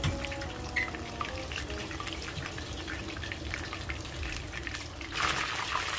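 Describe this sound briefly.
Tempura frying in hot oil.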